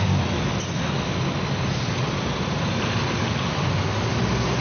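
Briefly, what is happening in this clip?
Road traffic: engines of trucks, cars and motorcycles running in slow, congested traffic, a steady low rumble with a few short high hisses.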